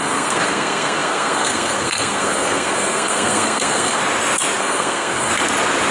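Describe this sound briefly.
A plastic spoon clicking lightly against a bowl now and then while eating, about half a dozen short clicks over a steady background hiss.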